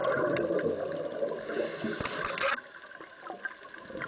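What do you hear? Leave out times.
Scuba diving regulator breathing underwater: three long bursts of exhaled bubbles gurgling past, with a quieter hiss and small clicks between them.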